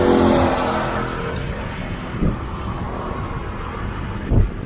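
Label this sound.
car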